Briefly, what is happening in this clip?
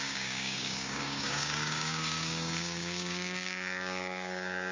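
Propeller airplane's engine droning steadily in flight.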